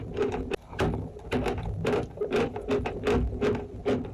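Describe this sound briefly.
A block of dry chalk being bitten and chewed.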